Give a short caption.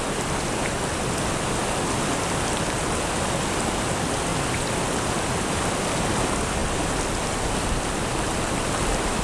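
Mountain stream flowing steadily over rocks into a shallow pool, a constant rushing and babbling of water.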